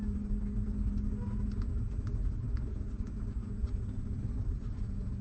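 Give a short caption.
Steady low rumble with a low hum over it, and a few faint, brief clicks.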